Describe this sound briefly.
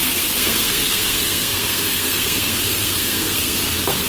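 Seafood stir-fry of shrimp, octopus, clams and onion sizzling in a hot frying pan.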